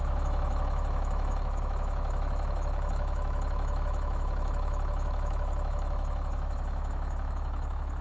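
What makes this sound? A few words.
truck engine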